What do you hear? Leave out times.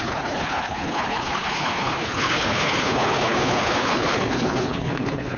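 Boeing F/A-18 Hornet's twin General Electric F404 jet engines on takeoff as the jet races low along the runway.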